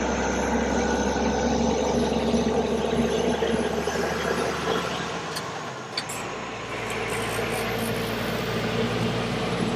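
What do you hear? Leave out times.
Heavy diesel truck pulling two side-tipper trailers drives past, with a steady engine drone and tyre noise.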